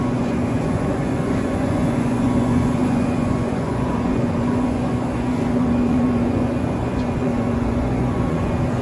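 Steady machine hum: one constant low tone under an even hiss.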